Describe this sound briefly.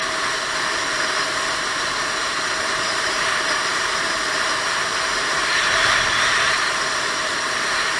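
Piaggio Beverly 500 scooter running at road speed: a steady engine and drive drone mixed with wind rush over the onboard camera. It grows gradually louder.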